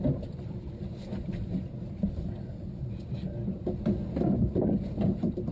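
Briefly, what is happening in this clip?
Small fishing boat on the water.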